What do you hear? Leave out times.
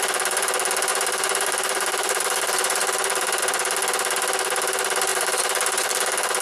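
Cine film projector running, a steady mechanical whir with several constant tones and no change in speed.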